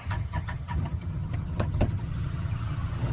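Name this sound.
engine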